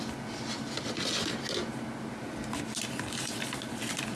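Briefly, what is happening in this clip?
Cardboard packaging and paper inserts being handled.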